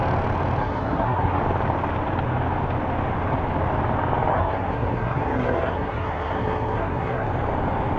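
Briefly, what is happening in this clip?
Airbus EC120B Colibri helicopter running in low flight: the steady low beat of its three-blade main rotor under the rush of its single turboshaft engine.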